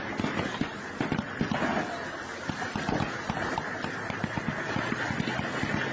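Rapid, irregular gunfire: many sharp cracks in quick succession. Near the end a sudden, loud, continuous rush of noise sets in.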